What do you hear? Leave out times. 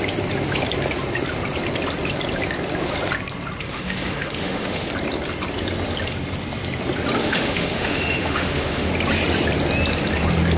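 Small water jets spraying up from the rim of an inflatable splash-pad sprinkler mat, fed by a garden hose, splashing and trickling steadily back onto the mat.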